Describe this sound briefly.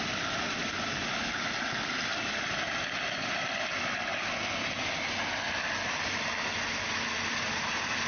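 New Holland CX8080 Elevation combine harvester running steadily while harvesting grain corn.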